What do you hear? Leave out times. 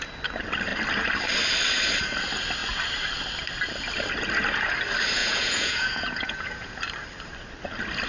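Scuba regulator breathing underwater.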